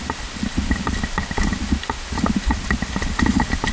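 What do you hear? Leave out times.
Mountain bike jolting down a loose, rocky trail.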